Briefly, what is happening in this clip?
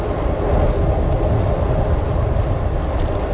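Steady rumble of wind and motion noise buffeting an action camera's microphone while moving along, with a faint continuous hum underneath.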